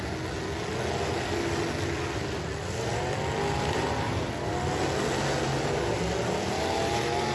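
V8 engines of several demolition derby cars running hard and revving, the pitch rising and falling as the cars push against each other.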